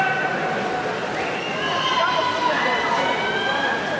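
A crowd of spectators cheering and screaming, many high-pitched voices holding long, overlapping yells. One set of yells climbs in pitch about one and a half seconds in.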